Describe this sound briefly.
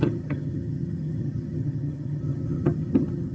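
A steady low hum.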